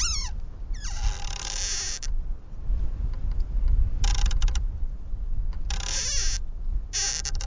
Tree rubs against a wooden fence in the wind at the Research Station.
East of England, England, United Kingdom, 2 April 2022, ~14:00